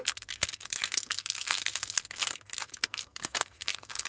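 Small clear plastic sachet crinkling and crackling irregularly as fingers work at it to open it.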